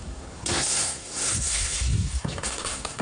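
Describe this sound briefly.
Pneumatic finish nailer firing 4-penny finish nails into a plywood cabinet back.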